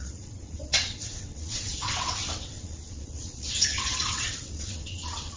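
Soaked cotton yarn being wrung out by hand over a bucket: water splashing and dripping back into the bucket in a run of short irregular splashes, over a low steady hum.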